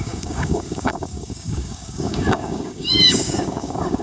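Children's high-pitched shouts and calls across a football pitch, with a few short calls and one louder rising-and-falling yell a little after three seconds in, over a low steady rumble.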